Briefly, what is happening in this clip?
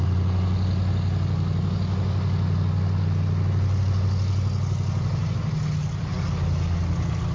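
Class 35 Hymek diesel-hydraulic locomotive with its Maybach engine running as it approaches.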